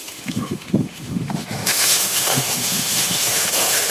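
Water from a garden hose splashing over a wet spaniel's coat and onto cobblestones: uneven splashing at first, then a steady, louder rush of water from about two seconds in.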